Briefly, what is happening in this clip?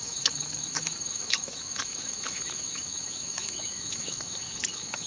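Steady chorus of forest insects, a continuous high-pitched whine in two pitches.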